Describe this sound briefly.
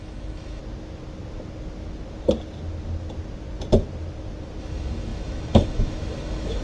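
About eight sharp knocks or taps at irregular intervals, the loudest two close together early on, over a steady low hum.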